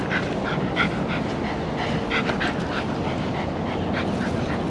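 Dogs panting in short, quick breaths as they play-wrestle.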